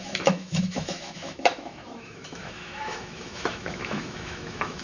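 A paper soda cup picked up and drunk from: a few sharp clicks and knocks in the first two seconds, then quieter drinking sounds with faint ticks.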